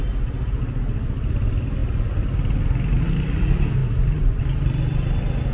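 Steady city road traffic: the low rumble of car and motorbike engines passing along the street, with an engine note that swells a little about halfway through.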